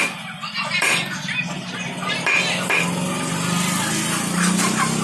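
Butcher's knife chopping raw chicken pieces on a wooden log chopping block: sharp, irregular chops about a second apart, with lighter ones near the end.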